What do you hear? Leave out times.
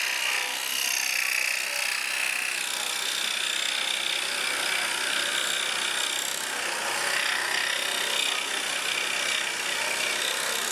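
Pégas scroll saw running, its reciprocating blade cutting steadily through a thick wooden block. The result is an even rasping saw noise that shifts a little as the workpiece is turned along the curve.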